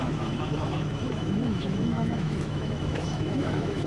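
Indistinct voices, not clearly words, over a steady low hum, with a faint steady high tone.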